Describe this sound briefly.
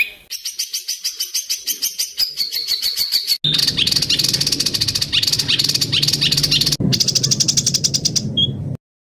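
Songbird singing loud, high-pitched phrases of very rapid repeated notes, dense fast-fire trills and chatters, broken by short pauses.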